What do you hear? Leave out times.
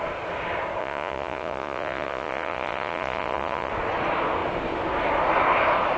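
Jet engines of an Airbus A321 idling while the aircraft stands still on the runway: a steady rushing whine that swells a few times.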